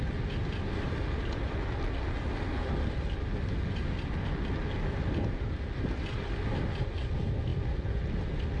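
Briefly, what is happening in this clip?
Wind rumbling steadily on a GoPro Hero 8's microphone during an e-bike ride.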